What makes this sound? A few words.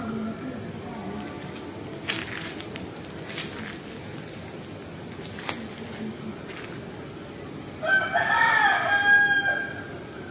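rooster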